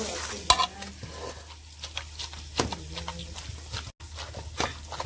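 Spoons stirring food in an aluminium cooking pot, with scattered clicks and knocks of the spoon against the pot's sides.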